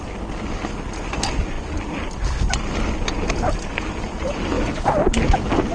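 Mountain bike riding fast down a dirt trail: a steady rush of tyres on dirt and wind on the microphone, with many sharp clicks and rattles from the bike over roots and bumps and a harder knock about five and a half seconds in.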